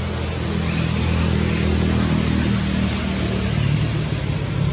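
A motor vehicle engine running with a steady low hum, a little louder in the middle.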